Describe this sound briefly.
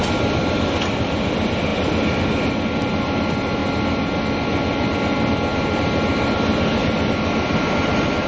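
Double-twist wire bunching machine (1000 type) running at speed.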